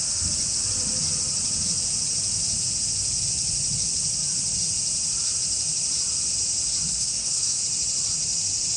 Takano, Ritto, Shiga Prefecture, Japan - Cicadas and Thunder
Cicadas, thunder, and a few birds on a dark Sunday afternoon in Takano Playground. It was raining very lightly, and no children playing.
5 August 2013, 17:30